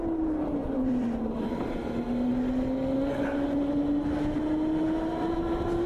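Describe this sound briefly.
Go-kart engine running at speed on the track.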